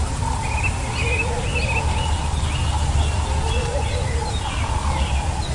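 Outdoor ambience with birds calling: a run of short, high chirps, busiest in the first half, over fainter wavering calls lower down and a steady low rumble.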